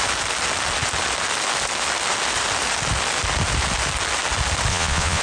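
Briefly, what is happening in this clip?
Steady rain falling, an even hiss throughout, with irregular low rumbles that come and go.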